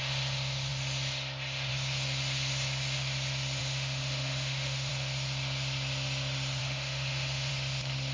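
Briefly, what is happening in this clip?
YesWelder MP200 plasma cutter torch cutting steel plate: the steady, loud hiss of the compressed-air plasma arc.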